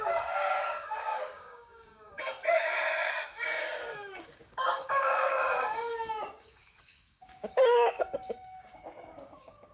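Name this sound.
rooster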